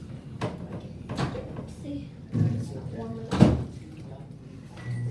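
Refrigerator door being opened and shut: a few knocks, with the loudest thump about three and a half seconds in.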